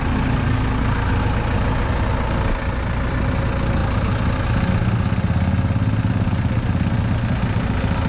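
A vehicle engine idling steadily close by.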